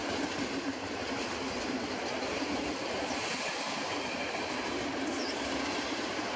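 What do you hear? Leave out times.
Container freight train hauled by an EU07 electric locomotive passing close by.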